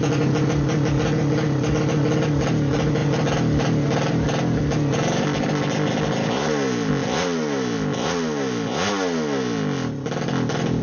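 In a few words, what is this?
motorcycle engine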